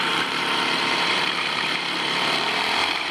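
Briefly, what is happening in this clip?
A 1966 British Seagull Series Forty Plus outboard, a single-cylinder two-stroke with Villiers ignition, running steadily and loudly, its propeller churning the water.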